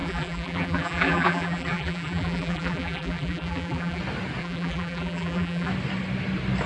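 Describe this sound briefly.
Kobelco long-reach excavator's diesel engine running steadily as the machine works.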